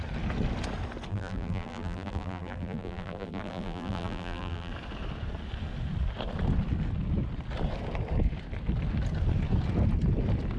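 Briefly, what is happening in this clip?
Wind buffeting the camera microphone as a mountain bike rolls fast down a dirt and gravel trail, its tyres crunching and the bike rattling, with occasional sharp knocks over bumps.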